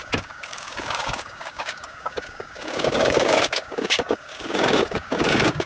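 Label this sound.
hand saw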